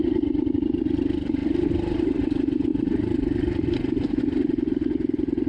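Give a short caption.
Pit bike's single-cylinder engine running under throttle while being ridden, heard from on board the bike. The pitch stays fairly steady.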